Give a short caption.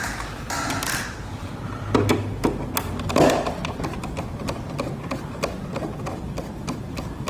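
Small T9 Torx screws being backed out of a plastic router case with a precision screwdriver: a run of faint, irregular small clicks and ticks, with a few brief scraping noises.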